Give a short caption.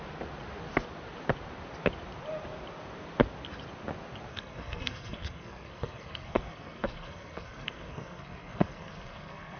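A steady, high-pitched drone of insects singing in the vegetation.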